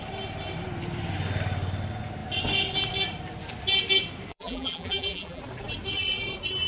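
Street traffic: a motor vehicle passing with a low rumble, then repeated short honks from vehicle horns in two bursts, the second near the end.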